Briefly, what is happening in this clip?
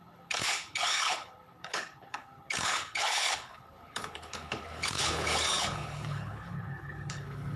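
Cordless power driver with a socket spinning out the bolts of a Honda Vario scooter's CVT cover, in many short bursts with brief pauses between them.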